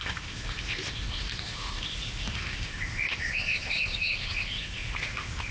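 Birds chirping and twittering, with a run of quick repeated whistled notes about halfway through, over a steady low hum.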